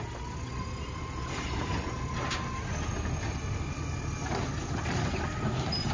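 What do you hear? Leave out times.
Natural-gas-powered automated side-loader garbage truck at work. The engine and hydraulics rise and fall in pitch, air brakes hiss, and there are repeated sharp bangs as the lifting arm grabs the carts at the curb and empties them into the hopper.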